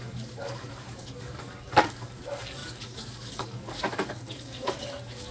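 Water from a garden hose splashing over a motorcycle, over a steady low hum. One sharp knock comes about one and a half seconds in, and lighter clicks follow near the end.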